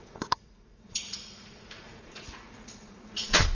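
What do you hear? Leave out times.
A door being worked: a sharp latch click, a brief rustle.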